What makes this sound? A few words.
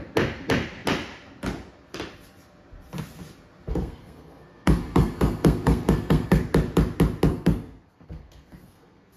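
hammer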